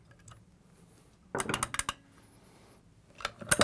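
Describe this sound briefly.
Small metallic clicks and clatter of an Allen wrench snugging up screws on a Blitzfire monitor's retainer plate.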